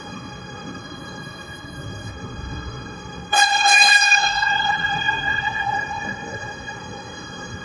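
A vehicle horn sounds abruptly about three and a half seconds in, one steady high note that fades away over the next few seconds. It is heard over the steady road and tyre rumble inside a moving vehicle in a road tunnel.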